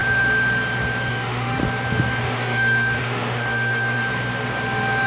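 A steady machine drone with a constant high whine over a low hum, holding one pitch without rising or falling. A few short low thumps, the loudest just after the start.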